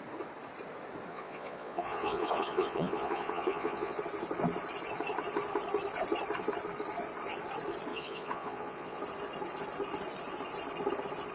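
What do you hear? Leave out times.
Sharpening stone of a Kosim guided sharpening system stroking along the edge of an M390 steel chef knife, a steady scraping rasp of stone on steel.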